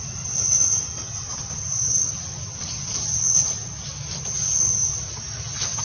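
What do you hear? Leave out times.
Insect chorus in the forest.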